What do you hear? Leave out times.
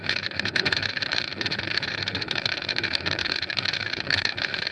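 Mountain bike rolling along a gravel road: steady tyre and wind noise with a constant scatter of small rattles and clicks.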